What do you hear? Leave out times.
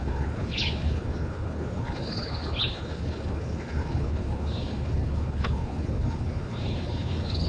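Tropical forest ambience: several short bird calls.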